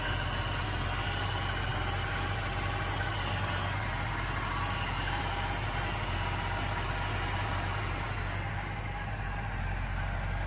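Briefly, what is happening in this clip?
1968 Shelby GT500's 428 V8 idling steadily.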